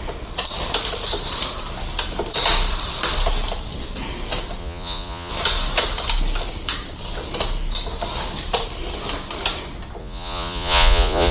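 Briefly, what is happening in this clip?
Thick chocolate chip cookie dough stirred by hand with a spatula in a stainless steel mixing bowl: irregular squishing and scraping, with sharp knocks of the spatula against the bowl.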